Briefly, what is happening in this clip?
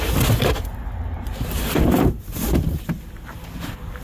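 Car doors, trunk lid and trunk floor cover of a 2014 Toyota Camry being opened and shut by hand: several separate thumps and clunks.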